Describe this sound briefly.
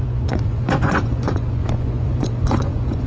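Scattered light clicks and clatters of small hard objects over a steady low hum.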